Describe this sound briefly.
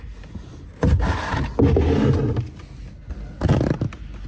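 Hard plastic clicking, knocking and scraping as a car's glovebox is opened, the cabin air filter housing cover is unclipped and the old filter is slid out.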